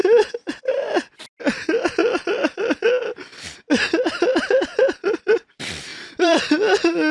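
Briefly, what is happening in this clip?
A person crying: quick gasping breaths, a long held wailing cry.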